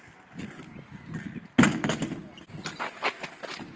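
Stunt scooter wheels rolling over a wooden skatepark ramp, with one sharp clack of the scooter striking the ramp a little under two seconds in and smaller knocks after it.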